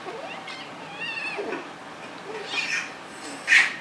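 Kittens play-fighting: a high, wavering mew about a second in, then two short noisy bursts, the louder one near the end.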